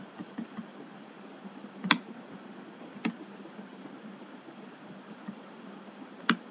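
Computer mouse clicking a few times, sharp single clicks with the loudest about one and a half seconds in and near the end, over a steady background hiss.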